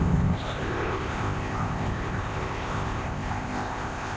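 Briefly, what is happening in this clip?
Suzuki Shogun 125 single-cylinder four-stroke engine being revved to bring it up to temperature. The engine note rises and falls in several slow swells.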